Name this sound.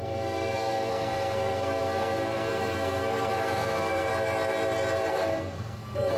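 freight train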